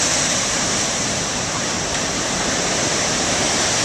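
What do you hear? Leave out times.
Heavy ocean surf.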